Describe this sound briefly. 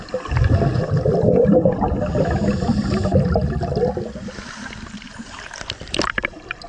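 Water gurgling and sloshing around a camera held underwater, with scattered small clicks.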